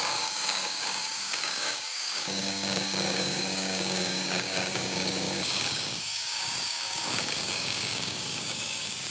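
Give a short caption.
Electric power tools working wood.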